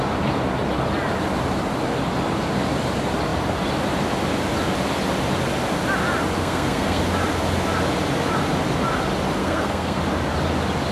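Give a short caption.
Steady outdoor ambience, an even hiss of wind and distant noise.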